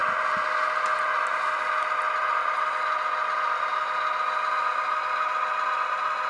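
Sound decoder in an Atlas Trainman GP38-2 model locomotive playing a diesel engine sound through its small speaker: a steady drone with no deep bass.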